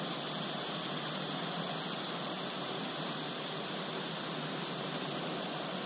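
Steady rush of a shallow river running over rocky rapids.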